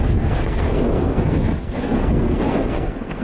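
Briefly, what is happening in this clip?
Mountain bike descending a rough trail.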